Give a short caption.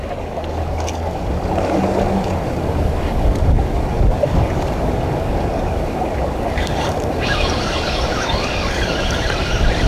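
Wind buffeting the microphone over lapping water, a steady rumbling hiss with gusts.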